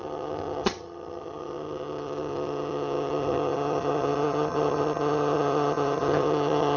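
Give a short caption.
Pneumatic brad nailer firing: a few light knocks.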